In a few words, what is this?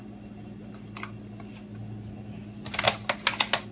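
kitchen utensils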